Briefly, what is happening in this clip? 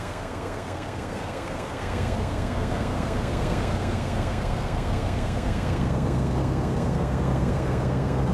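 A fishing boat under way: its engine runs with a steady low hum over the rush of water and wind on the microphone.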